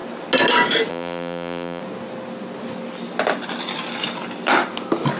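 Kitchenware clatters loudly about half a second in. After a quiet stretch, a few light clinks sound near the end as a metal spoon is handled in a small ceramic dish.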